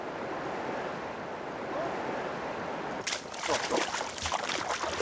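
Steady rush of river water, joined from about three seconds in by irregular rustling and knocking noises with faint fragments of voice.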